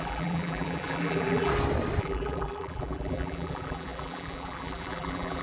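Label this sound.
truck horn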